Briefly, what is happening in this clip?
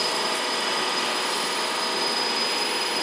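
Door frame roll forming machine running: a steady mechanical clatter from the forming rollers and drive, with a thin high whine over it and a few sharp metallic knocks here and there.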